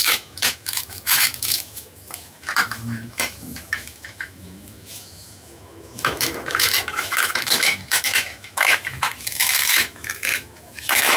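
Plastic toy fruit being cut apart with a plastic toy knife: short rasping tears as the Velcro-joined halves are pulled apart, mixed with clicks and knocks of the plastic pieces being handled. The tears come in scattered bursts, with a quieter stretch before a busier run a little past the middle.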